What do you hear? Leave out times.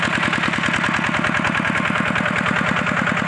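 Small stationary engine driving an irrigation water pump, running steadily at a constant speed with a rapid, even pulse.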